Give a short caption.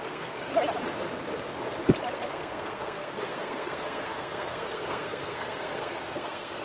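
Creek water running steadily as an even rush.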